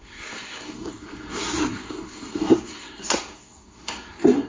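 Soft rustling of a sheer drawstring bag as it is handled and a hardback book is slid out of it, in several short patches. A single sharp tap comes near the end.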